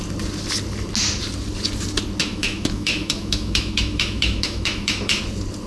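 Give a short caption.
Kitchen prep sounds.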